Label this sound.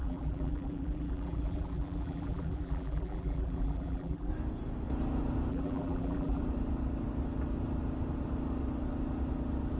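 engine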